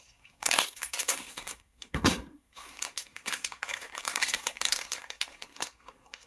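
Plastic parts bags crinkling and rustling as they are handled and opened to take out a drive shaft part, in irregular spells, with one short dull knock about two seconds in.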